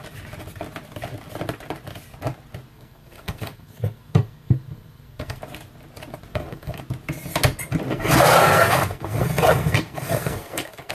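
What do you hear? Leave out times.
Cereal-box cardboard being handled and cut on a sliding paper trimmer.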